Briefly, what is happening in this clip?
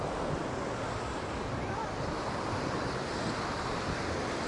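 Caribbean surf breaking and washing up the beach in a steady rush.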